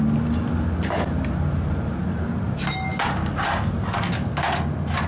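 Steel jack parts and tools clinking and clanking against each other: one sharp clink about a second in, then a quick run of about seven sharp metallic clinks, some ringing briefly, over a steady low hum.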